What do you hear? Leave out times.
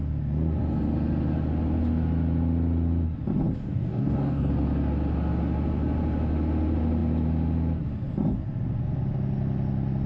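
Straight-piped Kenworth C500's Cummins diesel pulling hard up through the gears, the engine note breaking briefly at each of about six shifts. A high whistle climbs in pitch between shifts and falls away at each one.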